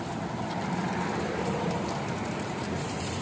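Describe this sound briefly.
Steady street traffic noise: the engine hum of passing vehicles.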